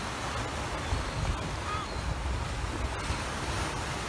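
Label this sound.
birds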